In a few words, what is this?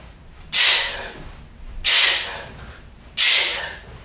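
breathing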